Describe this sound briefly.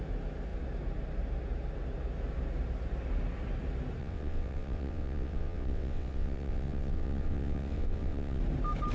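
Steady road and engine drone heard inside the cab of a 1-ton truck cruising on an expressway.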